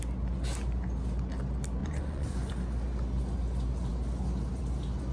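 Chewing bites of a chocolate-coated ice cream bar, with small clicks and crinkles from its foil wrapper, over a steady low room hum.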